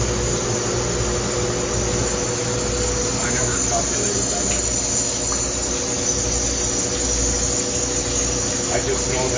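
Wire EDM machine cutting steel: a steady high-pitched hiss from the cutting head, where the wire sparks under a water flush, over a steady machine hum. The hiss grows louder about three and a half seconds in.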